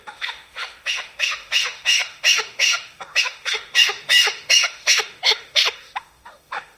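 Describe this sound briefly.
Chukar partridge calling.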